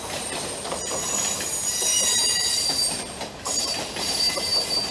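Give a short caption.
Long cut of empty autorack freight cars rolling past steadily on steel wheels.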